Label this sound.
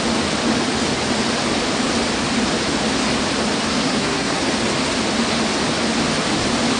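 rain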